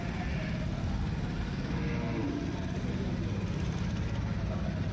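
An engine running steadily at idle, a low even drone throughout.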